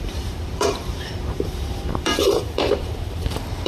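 A metal spatula stirring gram flour roasting in ghee, scraping and knocking against the iron kadhai: about four sharp clanks, the first about a second in and the rest in the second half.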